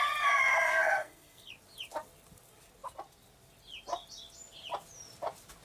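A Muscovy duck hen gives one loud, hoarse call lasting just over a second. After it, her ducklings peep softly in scattered short high notes that slide downward.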